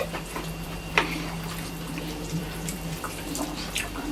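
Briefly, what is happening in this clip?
Eating by hand: wet squishing of rice and dal being mixed with fingers on a metal plate, and chewing.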